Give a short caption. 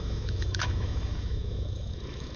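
Spinning reel being slowly cranked, a low steady whirr.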